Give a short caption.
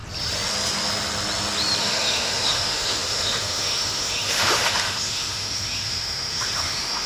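Homemade radio-controlled boat's small electric motor running with a steady high whine as the boat moves out across the water.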